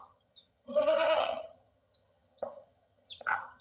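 Calls from a larger farm animal: a quieter call at the start, one long call about a second in and shorter calls near the end, with faint high peeps from newly hatched chicks.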